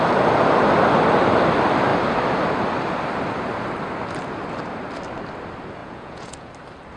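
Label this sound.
ocean waves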